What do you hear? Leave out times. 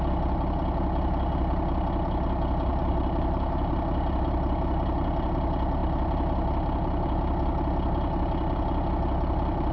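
Detroit Diesel Series 60 12.7-litre inline-six turbo diesel engine idling steadily.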